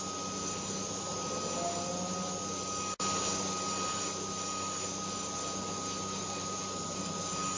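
120 W handheld car vacuum cleaner running steadily as it sucks crumbs off a fabric car seat, a high steady whine over its motor hum, with a brief break about three seconds in.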